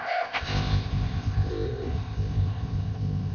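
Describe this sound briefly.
1970 Dodge Coronet's 383 big-block V8, after sitting for a year, cranked over in a string of uneven bursts.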